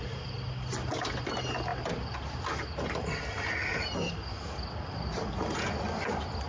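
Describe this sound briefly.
Scattered metal clunks and scrapes as a Jeep 4.0 inline-six cylinder head is worked into place on the engine block.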